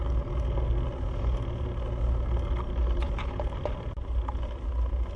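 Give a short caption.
Steady low rumble of wind and rolling noise on the microphone while cycling uphill, with a few faint scattered clicks.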